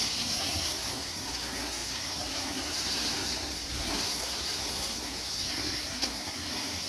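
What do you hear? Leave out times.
Small lake waves washing steadily on a stony shore, with wind noise on the microphone and a few brief, faint high bird chirps now and then.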